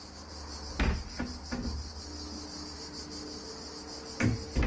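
Kitchen cabinet doors being opened and shut: a few short knocks and thuds, the loudest about half a second in and two more near the end.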